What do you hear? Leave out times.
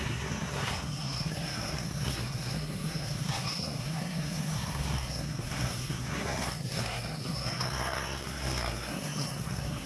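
Align T-REX 600ESP electric RC helicopter flying aerobatics: a high motor whine that wavers up and down in pitch.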